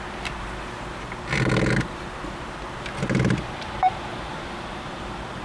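A cellphone vibrating in its hard mount: two short buzzing rattles about a second apart, then a brief beep.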